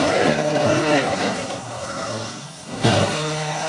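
Spindle motor of a Genmitsu 3018 PROver desktop CNC router, set to 10,000 RPM, running with a steady whine as a 1/8 inch end mill cuts thin polycarbonate sheet. The sound fades about two seconds in and comes back abruptly about three seconds in.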